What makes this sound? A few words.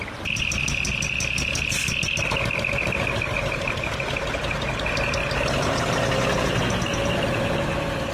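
truck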